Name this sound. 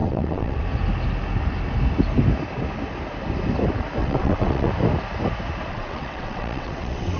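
semi truck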